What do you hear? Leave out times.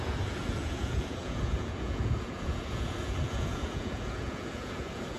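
Intermodal freight train of wagons carrying lorry trailers rolling past: a steady rumble of wheels on rails with irregular low thumps.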